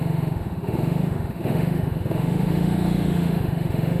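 Motorcycle engine running and revving unevenly under load as it tries to tow a second, stalled bike across a river, the revs rising in the middle.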